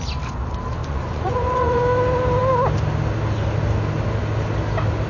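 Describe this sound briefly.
Chickens calling as they leave the coop: a few long, drawn-out calls.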